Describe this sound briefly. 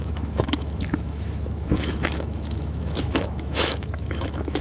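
Close-miked chewing and biting of sushi, including a scallop nigiri topped with fish roe: quick wet mouth clicks and smacks over a steady low hum.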